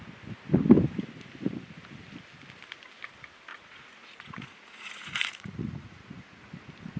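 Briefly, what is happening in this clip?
Compound bow dry-fired with no arrow nocked.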